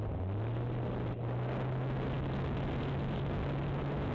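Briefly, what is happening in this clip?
Snowmobile engine running at low speed.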